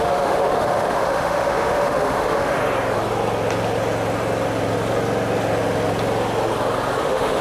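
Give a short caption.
Motor-driven stone-disc grinder running steadily, stone grinding on stone as it mills shallots and garlic into a wet paste.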